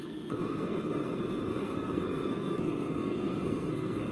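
Gas forge burner running steadily, a loud even rush of flame. About half a second in it gets louder and a faint steady whine comes in.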